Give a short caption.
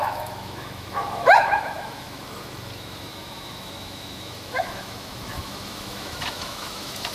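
A dog barking: a pair of barks.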